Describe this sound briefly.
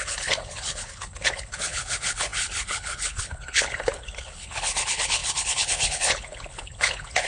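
Stiff plastic bristle brush scrubbing raw crab shells in a basin of water, in stretches of rapid rasping strokes broken by short pauses.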